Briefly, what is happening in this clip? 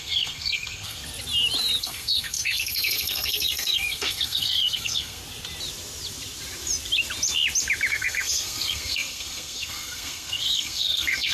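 Small birds chirping and singing, with a few fast trills, over a few faint knocks.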